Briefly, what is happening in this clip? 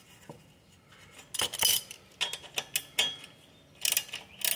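Socket wrench ratchet clicking in short bursts as 10 mm bolts on a motorcycle's rectifier cover are turned out. A few separate bursts come first.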